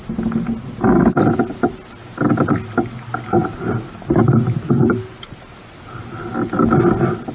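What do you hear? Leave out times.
Kayak being paddled.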